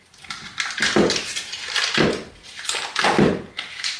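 A butter wrapper crinkling and rustling as a block of butter is unwrapped and handled by hand, in several short rustles.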